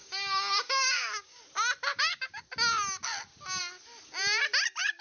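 A toddler laughing hard in a string of short, high-pitched bursts, one after another.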